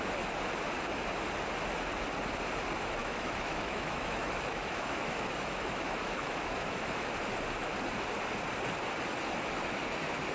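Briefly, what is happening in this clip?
A fast mountain river rushing over rocks and rapids: a steady, unbroken rush of water.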